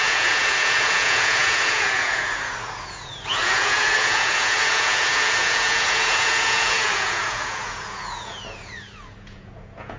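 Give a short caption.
DeWalt DWD024 650 W corded hammer drill run without load several times, with the hammer action engaged.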